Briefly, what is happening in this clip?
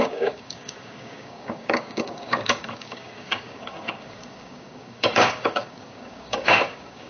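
Scattered small metallic clicks and clinks, a few sharper than the rest, as hex-head bolts are fitted and turned into the top of a coaxial reloading press's cast head.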